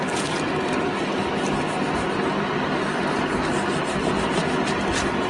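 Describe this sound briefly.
Electric fan heater running steadily.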